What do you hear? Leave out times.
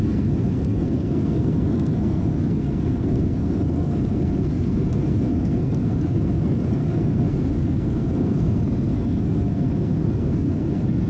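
Steady cabin noise of a Boeing 787 airliner: an even low rumble of engines and airflow with a faint steady hum above it, unchanging throughout.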